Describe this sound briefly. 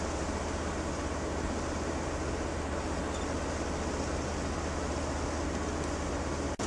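Steady engine and road noise inside the cabin of a Volkswagen T4 camper van on the move, with a low hum underneath.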